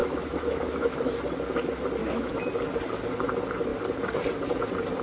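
Rice with peas and carrots bubbling and sizzling steadily in an aluminium pot as its last cooking water is absorbed, with a fork stirring through it and now and then clinking against the pot.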